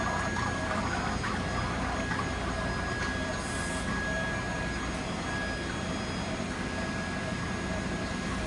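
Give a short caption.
Steady hum of running shop machinery.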